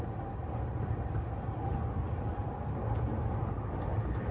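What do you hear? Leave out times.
Tokyu new 5000 series electric commuter train running at speed, heard from inside the driver's cab: a steady rumble of wheels on rail.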